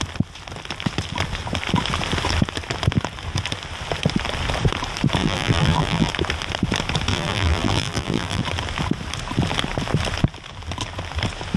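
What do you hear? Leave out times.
Rain falling, with drops striking close to the microphone as many sharp, irregular taps over a steady hiss.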